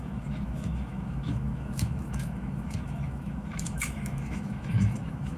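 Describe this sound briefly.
Chewing and mouth sounds of a man eating rice and ham, with scattered light clicks of a plastic fork and spoon against a plastic food container, over a low steady hum.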